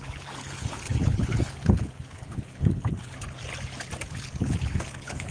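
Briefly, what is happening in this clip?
Boat engine running steadily, with wind buffeting the microphone.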